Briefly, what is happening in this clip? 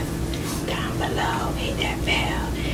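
Whispered speech: women whispering toward the microphone, over a steady low hum.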